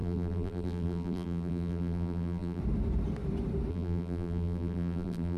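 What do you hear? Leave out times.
Steady engine drone heard from inside a vehicle moving slowly over the ground: a constant low rumble with a held mid-pitched hum.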